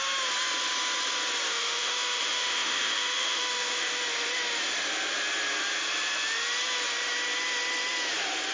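Echo 58V battery-powered chainsaw running at full speed with a steady high whine as it cuts into a log. Its pitch wavers under load and sags noticeably about eight seconds in.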